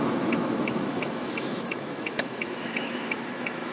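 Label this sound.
turn signal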